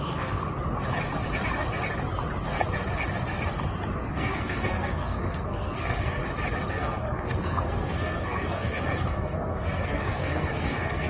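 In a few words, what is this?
bird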